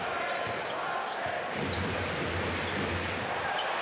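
Steady arena crowd noise over a basketball being dribbled on a hardwood court during a televised game.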